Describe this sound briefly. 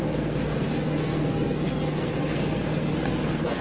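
A 30 ft sailboat's inboard engine running steadily under way, with water rushing past the hull and wind noise.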